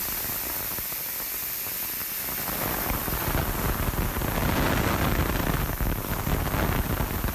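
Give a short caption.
Industrial ultrasonic cleaning tank running: a steady hiss of churning, cavitating water mixed with circulating water splashing back into the tank.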